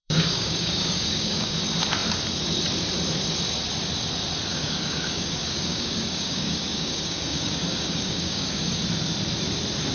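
Steady chorus of insects buzzing in the streamside woods, a high, even drone that starts a moment in after a brief silence.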